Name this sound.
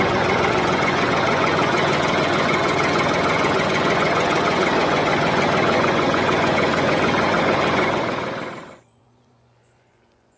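toy tractor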